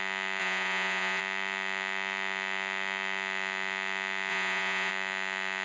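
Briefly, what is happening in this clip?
Vintage Russian MK17 1.49 cc model aircraft diesel engine running at a steady high speed with a steady, buzzy drone.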